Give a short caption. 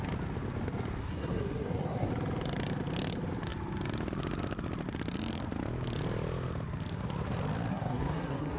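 Off-road motorcycle engine running with revs rising and falling as it climbs a rocky dirt trail.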